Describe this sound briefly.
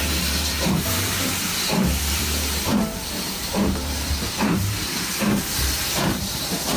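BR Standard Class 4MT 2-6-0 steam locomotive 76084 starting a train.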